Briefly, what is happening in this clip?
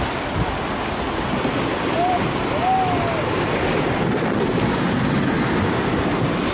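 Rough sea surf surging and breaking against rocks, a steady rushing wash mixed with wind buffeting the microphone.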